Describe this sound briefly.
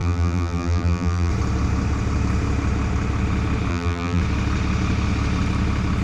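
Steady hum of a running motor, with several even tones held level.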